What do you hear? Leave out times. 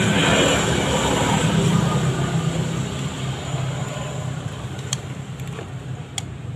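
Transformer-type soldering gun humming steadily at mains pitch while it heats the pins of an IC to desolder it from a circuit board.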